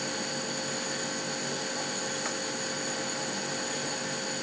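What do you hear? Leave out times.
Steady electrical hum and hiss with faint, unchanging high-pitched whines: background room tone, with no distinct event.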